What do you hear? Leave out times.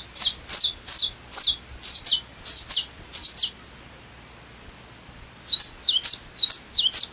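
Saffron finch (canário-da-terra) singing.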